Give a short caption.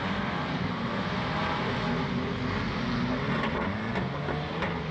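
Several old banger racing cars' engines revving hard and unevenly, their pitch rising and falling as the cars push and shunt one another.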